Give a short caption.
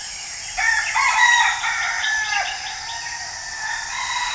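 Roosters crowing, several long crows in turn.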